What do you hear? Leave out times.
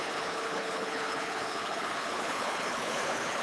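Volvo Penta D13 marine diesel engines, 13-litre inline sixes, running steadily, loud and close inside the engine room.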